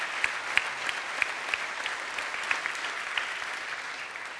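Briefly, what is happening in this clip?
Theatre audience applauding steadily, with single claps standing out from the clapping.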